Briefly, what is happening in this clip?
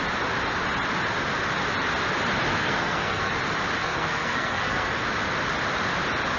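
Twin 70 mm electric ducted fans of an E-flite Su-30 model jet, heard from on board in flight: a loud, steady rush of fan and air noise, with a thin high whine that wavers in pitch in the later part.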